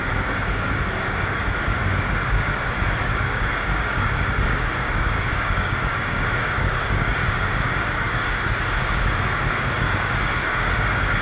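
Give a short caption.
Cessna 208B Grand Caravan's single PT6A turboprop engine and propeller running steadily in flight, heard from outside the airframe with a constant rush of airflow over the microphone.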